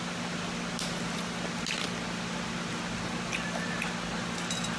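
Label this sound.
mussel shells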